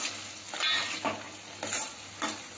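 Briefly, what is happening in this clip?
Metal spoon stirring and scraping thick, ghee-rich bread halwa around a steel kadai, with the ghee sizzling and sharp clicks of the spoon against the pan.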